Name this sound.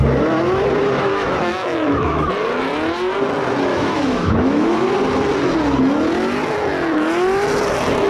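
car engine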